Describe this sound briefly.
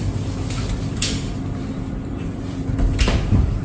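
Built-in wooden wardrobe door being opened: two light clicks.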